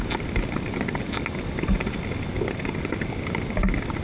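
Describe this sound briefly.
Underwater ambience picked up by a submerged camera: faint steady water noise with scattered soft clicks and knocks.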